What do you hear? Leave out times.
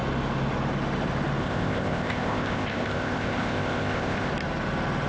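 Car engine and road noise heard from inside the cabin, steady throughout.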